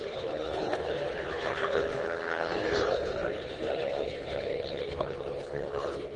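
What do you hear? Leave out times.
500cc single-cylinder speedway motorcycle engines running, their pitch rising and falling unevenly as they are revved.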